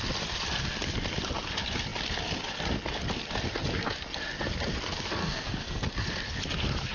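Enduro dirt bike engine running while the bike is ridden, with heavy wind buffeting on the microphone.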